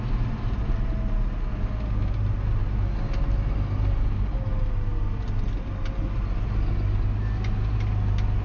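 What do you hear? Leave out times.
John Deere 6930 tractor's six-cylinder diesel engine running steadily, pulling a Väderstad Cultus 350 cultivator, with a faint whine that wavers in pitch over the engine note.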